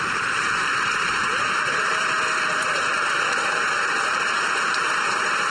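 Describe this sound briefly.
A large crowd of parliamentarians giving a standing ovation: steady, even applause that holds at one level.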